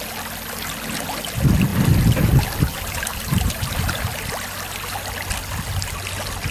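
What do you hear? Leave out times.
Bridge Creek flowing into a lake: a steady rush of running water.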